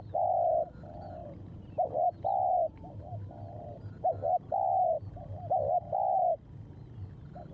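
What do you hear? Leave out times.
Spotted dove cooing.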